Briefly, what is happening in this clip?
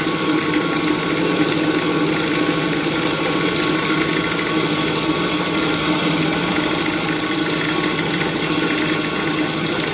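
Electric portable dry mill grinder running steadily, its steel plates grinding rice into flour: a continuous mechanical whir with a steady high whine over it.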